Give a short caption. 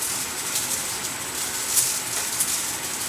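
Coarse kosher salt shaken from its box onto a raw beef roast in a foil-lined pan.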